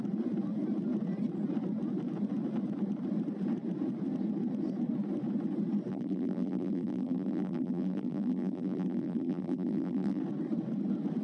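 Steady roar of a jet airliner's engines and rushing air, heard inside the passenger cabin in flight shortly after takeoff. The noise holds at an even level throughout.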